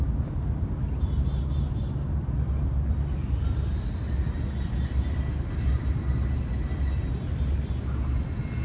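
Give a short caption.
Outdoor ambience: a steady low rumble with small birds chirping now and then.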